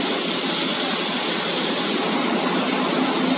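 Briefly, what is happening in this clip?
A robotic laser welding machine for pump impellers running, with a steady mechanical hum.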